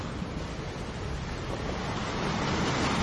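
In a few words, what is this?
ocean waves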